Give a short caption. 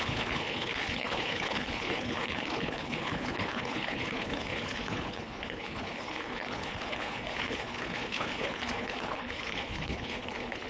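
Mountain bike tyres crunching and crackling over a gravel road, with a steady stream of small clicks and rattles from the bike.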